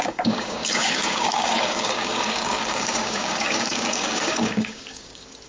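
Countertop water dispenser running a steady stream of water into a drinking glass for about four seconds. There are short glass knocks as the glass is set on the drip tray at the start, and a louder knock as it is lifted away when the flow stops.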